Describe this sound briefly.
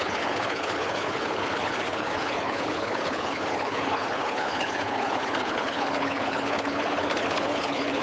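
Several Chonma-ho tanks driving past, their steel tracks clattering steadily on the road over the running of their engines.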